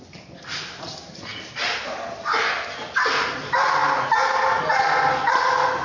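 Large dark-coated protection dog barking repeatedly while held on a leash, aimed at a decoy in a padded suit. The barks start about half a second in, grow louder and come about every half second.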